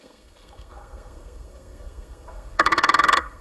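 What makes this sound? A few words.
bird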